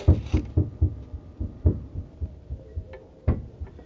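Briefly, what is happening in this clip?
Irregular light clicks and soft knocks of hands handling a small plastic UV resin bottle and a fishing rod tip: the bottle being uncapped and its nozzle brought to the rod.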